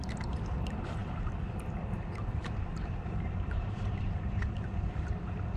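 Steady low rumble of wind on the microphone and water lapping at a kayak's hull, with scattered faint clicks.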